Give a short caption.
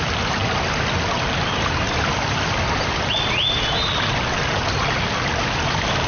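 Woodland outdoor ambience: a steady rushing hiss, like running water.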